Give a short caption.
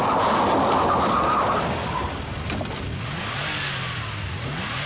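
A Volkswagen Golf GTI's engine revving.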